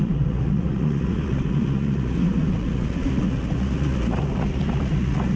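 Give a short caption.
Road and wind noise inside a Tesla Model 3 Mid Range RWD at about 65–75 mph on a race track: a loud, steady low rumble, with a faint high whine.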